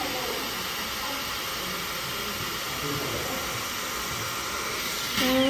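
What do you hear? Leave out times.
Dyson Airstrait air straightener running, a steady hiss of air blowing from its arms as it is drawn down the hair.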